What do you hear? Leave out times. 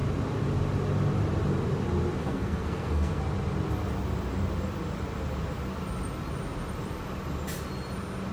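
Interior sound of a 2006 New Flyer C40LFR bus on the move.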